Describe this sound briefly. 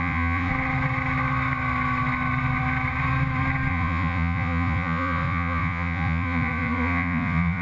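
Sport motorcycle engine running hard on track.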